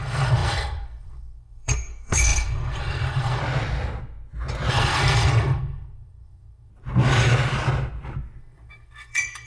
Sound effects > Objects / House appliances
Moving and Handling Tea Cup
A tea cup and doing things with it.
cup, mug, slide, spoon, tea